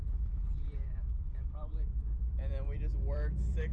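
Steady low road and engine rumble inside a moving vehicle's cabin, with a man's voice over it in the second half.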